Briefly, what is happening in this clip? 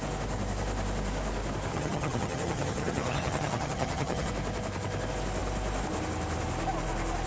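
Helicopter heard from inside its open-door cabin.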